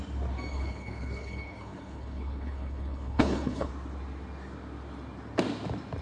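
Pair of 50 lb dumbbells knocking down onto a rubber mat over concrete at the bottom of deadlift reps: three sharp knocks about two seconds apart, over a steady low rumble.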